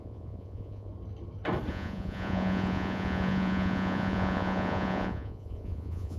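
Beko WTK104121W washing machine's drain pump switching on about one and a half seconds in, running with a steady hum and rushing water for about three and a half seconds, then cutting off. This is the machine pumping water out ahead of the first intermediate spin.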